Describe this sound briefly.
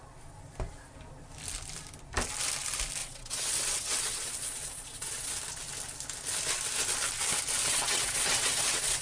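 Clear plastic food bag crinkling as it is squeezed and kneaded by hand.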